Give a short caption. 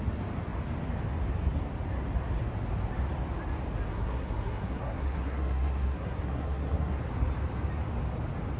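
Steady road traffic from the busy road beside the elevated station platform.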